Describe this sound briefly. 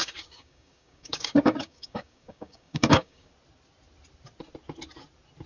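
Metal scissors handled on a wooden tabletop.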